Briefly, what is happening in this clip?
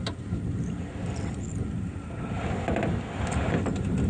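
A hooked small snook splashing at the surface beside an aluminium boat as it is drawn in. There is low rumbling and a few knocks from the boat and tackle.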